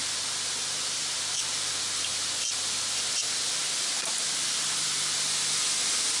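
Steady hiss of background noise with four light, sharp clicks spread over a few seconds as a rear brake caliper and its bracket are handled with a small tool.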